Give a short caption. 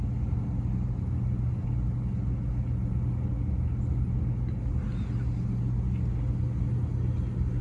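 Steady low hum with a rumble beneath it, unchanging throughout.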